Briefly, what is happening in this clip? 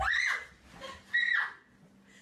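A woman screaming in fright.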